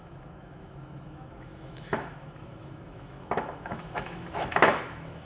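Metal parts of a hydraulic gear pump, its gears, shaft and bushing blocks, knocking and clicking against the pump housing as they are fitted in by hand: one sharp knock about two seconds in, then a few more clicks and knocks shortly after three and a half and near five seconds.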